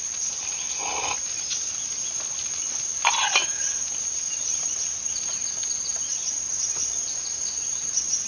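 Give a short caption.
Steady high-pitched chorus of insects, with a few brief knocks and scrapes scattered through it.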